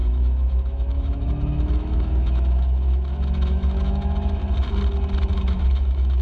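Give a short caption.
Caterham Seven race car's engine heard from on board the open cockpit, revving up and dropping back through the gears at racing speed, under a heavy wind rumble on the microphone.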